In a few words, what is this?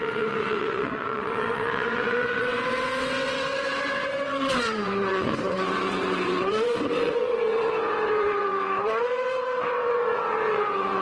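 car engine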